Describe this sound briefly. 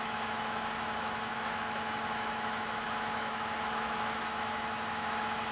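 Truck engine idling steadily, an even hum with a few faint steady tones over it.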